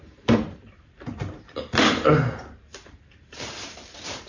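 Table and food-handling noises: a knife peeling a Korean melon (chamoe), with a few short knocks and clatters, the loudest about two seconds in, and a longer scraping near the end.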